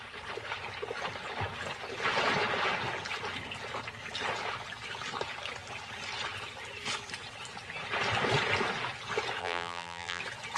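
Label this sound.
water splashing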